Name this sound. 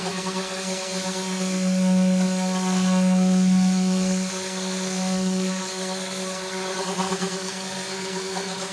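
orbital sander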